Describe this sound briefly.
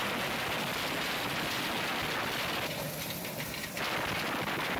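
Engine-driven corn sheller running: a loud, steady mechanical din of the machine and its engine.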